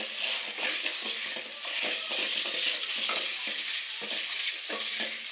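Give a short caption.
Pieces of beef frying in a little oil in a metal pot, sizzling, while a wooden spoon stirs them with frequent scrapes and knocks against the pot.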